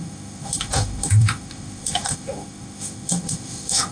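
Scattered sharp clicks, several in quick pairs, from a computer mouse's buttons and keyboard keys.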